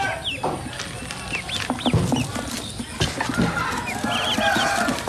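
A brood of ducklings peeping: many short, high chirps that bend up and down in pitch, with a quick run of peeps just after three and a half seconds in. A single sharp knock a little past one and a half seconds in is the loudest sound.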